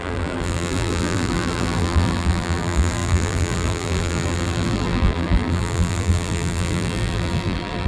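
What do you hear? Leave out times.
Double-deck push-pull train with an E464 electric locomotive pushing at the rear, running past and moving away.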